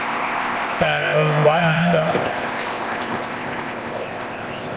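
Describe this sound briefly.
A few sharp tennis racket-on-ball strikes in a rally, the last a 160 km/h forehand winner.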